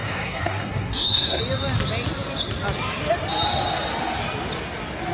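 Voices of players and spectators talking in an echoing gymnasium, with a steady high-pitched squeal that starts about a second in and lasts over a second, and a shorter one about three and a half seconds in.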